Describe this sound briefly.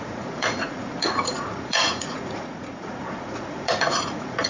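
Metal fork and spoon clinking and scraping against ceramic plates and a bowl while eating: about eight short, sharp clinks at uneven intervals.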